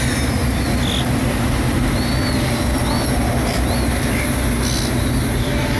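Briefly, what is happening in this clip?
A flock of silver gulls calling: repeated short, harsh squawks from many birds, over a steady low rumble.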